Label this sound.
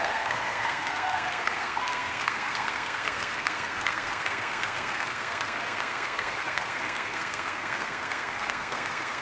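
audience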